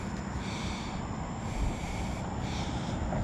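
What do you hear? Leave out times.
Low rumbling wind noise on a chest-mounted microphone, with a few soft knocks as a speared suckermouth catfish and the dart's string are handled.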